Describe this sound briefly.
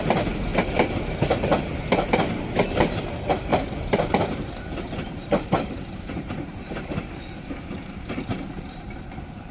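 Passenger coaches of a Bangladesh Railway local train rolling past, their wheels clattering over the rail joints in a quick, irregular run of clicks over a steady rumble.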